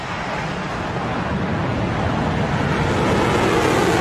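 Rocket Lab Electron rocket's first stage, nine Rutherford engines firing at liftoff: a dense, rushing engine noise that swells steadily louder as the rocket climbs off the pad.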